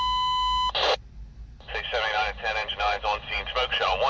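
A steady high beep from a fire-dispatch radio for about the first second. It ends in a short burst of static, and then a dispatcher's voice comes over the radio.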